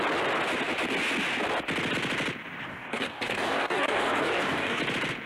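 Rapid, sustained machine-gun fire, with short lulls about two seconds in and near the end.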